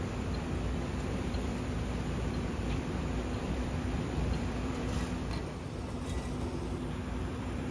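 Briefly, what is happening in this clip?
Idling vehicle engines and city street traffic.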